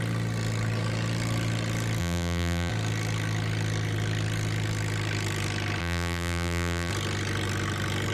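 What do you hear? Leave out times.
Antique farm tractor engine running steadily and loudly.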